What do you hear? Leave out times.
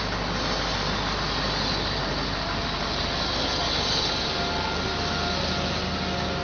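Diesel engine of a Hitachi amphibious excavator running steadily.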